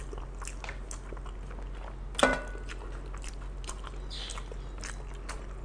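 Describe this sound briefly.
Close-up eating sounds of a person chewing rice and mutton curry: soft wet chewing and lip smacks with scattered sharp clicks.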